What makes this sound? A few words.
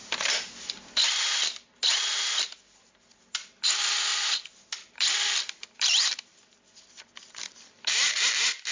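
cordless drill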